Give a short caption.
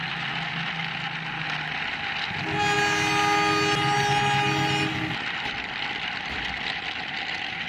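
Diesel train passing: a steady rumble and hiss of the train running.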